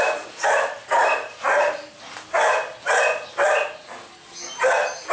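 A dog barking about nine times, in short runs of two or three barks.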